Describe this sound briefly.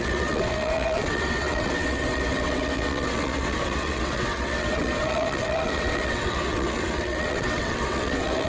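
Floor scrubber running over a hard floor with its scrub pad spinning.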